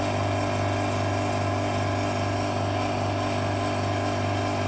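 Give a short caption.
Electric vacuum pump running steadily with an even hum, pulling a vacuum on a sealed chamber.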